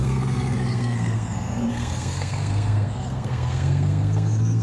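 Heavy diesel engine of an eight-wheeled armored military vehicle running as it drives slowly past: a deep, steady drone with a faint high whine above it.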